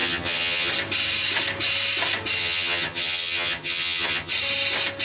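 A PCB auto insertion machine for through-hole components running through its cycle: a loud, hissy mechanical rush that cuts out briefly about every two-thirds of a second, in a steady repeating rhythm.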